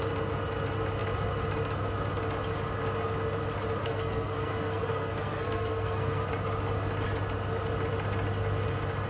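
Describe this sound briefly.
1970s Coronet woodworking lathe running at its reduced belt speed with a steady motor hum.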